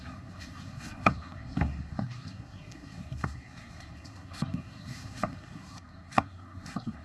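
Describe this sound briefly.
Cleaver chopping a peeled green vegetable on a round wooden chopping board: a string of sharp knocks at an uneven pace.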